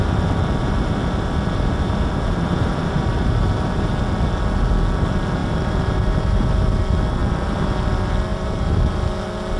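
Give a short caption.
DJI Phantom 2 quadcopter's motors and propellers whining steadily while it hovers, heard from the camera mounted on the drone.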